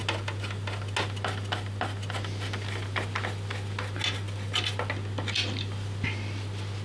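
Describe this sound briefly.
Small sharp clicks and ticks of a screwdriver turning screws and metal parts knocking inside a PC case, coming in bursts.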